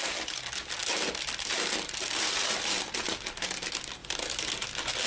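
Plastic packaging crinkling and rustling as a clear bag of small bagged acrylic diamond-painting drills is handled, a steady irregular crackle of many small clicks.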